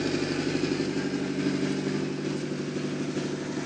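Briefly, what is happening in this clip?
OMC 3.0 four-cylinder sterndrive engine running steadily at idle out of the water, cooled by a garden hose on the outdrive.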